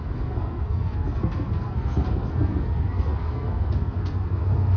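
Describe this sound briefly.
Tobu Tojo Line electric train running at speed, heard from inside the front car: a steady rumble of wheels on the rails with scattered clacks and knocks from the track.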